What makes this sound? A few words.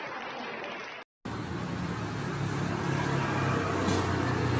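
motorcycle engine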